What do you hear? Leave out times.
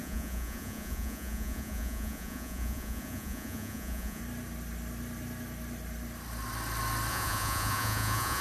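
1977 Porsche 911 Turbo's turbocharged air-cooled flat-six idling just after a cold start, first heard from the cabin.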